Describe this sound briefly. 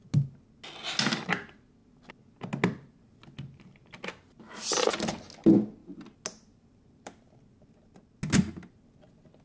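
Lego Technic plastic parts and track links being handled and snapped together by hand.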